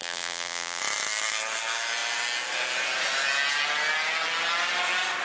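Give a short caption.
Several mopeds and small motorcycles riding past, their small engines running and revving, with the pitch falling and rising as they go by.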